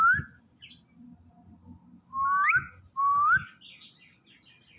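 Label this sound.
parakeet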